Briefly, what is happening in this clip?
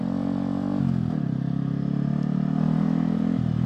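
Yamaha R15 sport bike's single-cylinder engine running under way.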